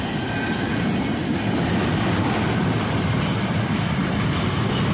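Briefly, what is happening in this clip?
Cars of a long CSX mixed autorack and intermodal freight train rolling past: a steady rumble of steel wheels on rail with many light clicks, swelling and easing slightly as the cars go by.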